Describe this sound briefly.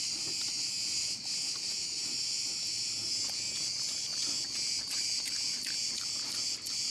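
Young wild boars chewing and snuffling at food scraps on concrete.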